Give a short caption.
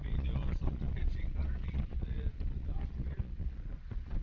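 Strong wind buffeting the microphone: a loud, gusty low rumble.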